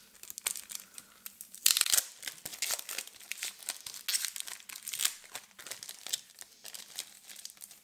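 Clear plastic crinkling and rustling as a clear plastic notebook cover and its packaging are handled, with the loudest rustle about two seconds in.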